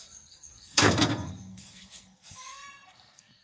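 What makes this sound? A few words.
thump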